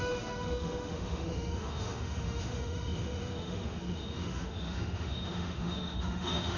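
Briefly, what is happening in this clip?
Freight train of tank cars rolling past.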